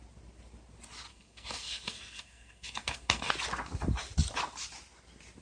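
Paper rustling and light handling clicks as a page of a book is turned, close to the microphone, with two soft knocks about three and a half seconds in.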